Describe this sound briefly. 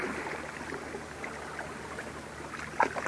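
Calm sea lapping gently.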